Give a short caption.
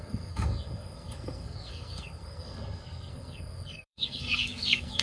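Chickens calling.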